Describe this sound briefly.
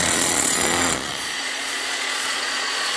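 Electric rotary hammer with a chisel bit breaking up concrete.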